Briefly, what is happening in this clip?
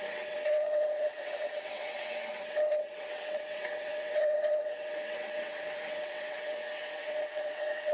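A 1970s Coronet wood lathe spinning a rough ash log while a turning tool cuts it down to a cylinder. The tool scrapes and hisses as it peels off bark and shavings, swelling and easing as the cut goes on, over a steady whine.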